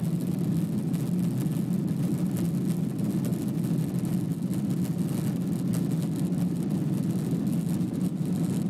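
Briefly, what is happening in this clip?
Steady low rumble of a Boeing 777-200 airliner's engines and rolling gear, heard inside the passenger cabin as the aircraft moves along the ground.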